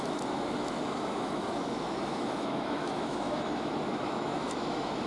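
Class 350 electric multiple unit standing at the platform, its on-board equipment giving a steady hum and rumble that does not change in level.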